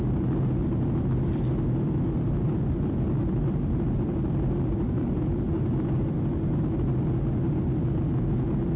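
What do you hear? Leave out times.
Cabin noise of a Boeing 737-800 heard from a window seat over the wing during descent: a loud, steady drone of its CFM56-7B turbofan engines and airflow, with a strong low hum.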